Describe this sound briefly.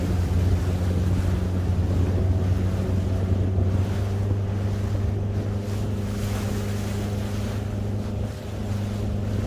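Motorboat engines running with a steady low hum, over wind buffeting the microphone and choppy water.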